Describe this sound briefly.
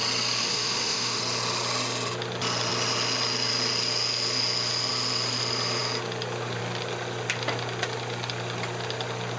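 Wood lathe running with a steady hum while a turning tool cuts into the spinning cocobolo, hollowing out the inside of a small box.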